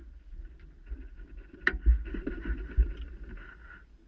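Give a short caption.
Close handling noise from a match angler's pole and tackle on the seat box.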